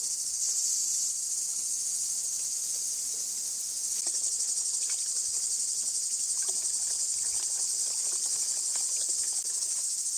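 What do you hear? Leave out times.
A steady, high-pitched chorus of insects, cricket-like, running throughout.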